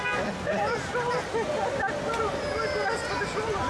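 A brief horn toot right at the start, then scattered distant voices of people chatting.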